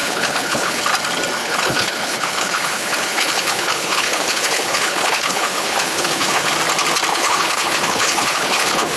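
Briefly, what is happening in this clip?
Tractor engine running steadily with a Kobashi GAIA XRS751 levee coater working the paddy levee, its rotor churning soil.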